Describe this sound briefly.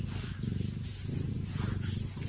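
Domestic cat purring steadily while being petted, a low continuous purr.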